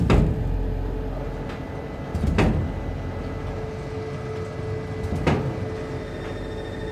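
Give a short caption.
A few sharp knocks and clatters of work, about five.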